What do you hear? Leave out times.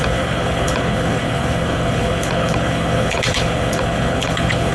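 Computer keyboard keys and mouse buttons clicking: scattered single clicks.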